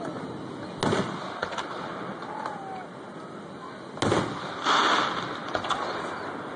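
Aerial fireworks shells going off: two sharp bangs about three seconds apart, the second followed about a second later by a short rushing hiss and a smaller crack.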